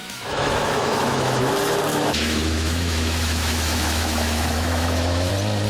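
A GAZ Volga rally car driving hard through a shallow water crossing. Engine noise and splashing water come in about half a second in, then the engine holds steady, high revs.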